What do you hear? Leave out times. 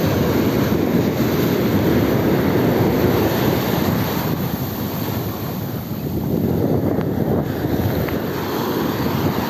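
Ocean surf breaking and washing up over sand, swelling and ebbing as each wave comes in, with wind buffeting the microphone.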